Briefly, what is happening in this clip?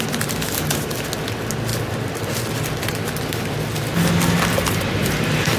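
Florist's wrapping paper rustling and crinkling with scattered light crackles as hands fold and handle it around a bouquet.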